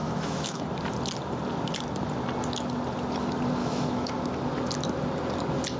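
Chopsticks clicking and scraping against a plate as cooked fish is picked apart, a sharp tick every second or so, over a steady low hum.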